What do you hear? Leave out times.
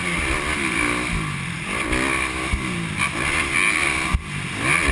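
Dirt bike engine revving up and falling off again and again as the rider accelerates and shifts, heard from the rider's helmet.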